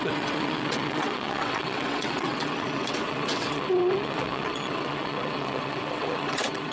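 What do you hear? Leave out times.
John Deere 6330 tractor running steadily, heard from inside its cab.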